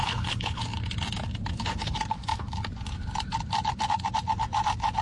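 Sandpaper rubbed back and forth between a distributor's breaker points, rapid scraping strokes that quicken to several a second about three seconds in: the corroded contacts are being sanded clean to restore spark.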